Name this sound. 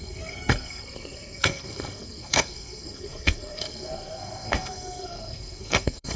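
insects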